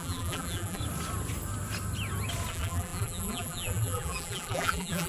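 Birds chirping with many short falling calls, over a steady high-pitched insect drone and a low rumble.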